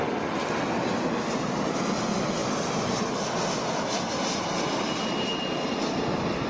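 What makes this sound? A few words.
jet airliner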